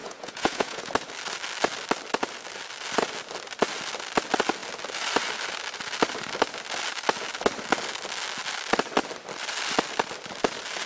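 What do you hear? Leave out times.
Tank Buster 100-shot firework cake firing.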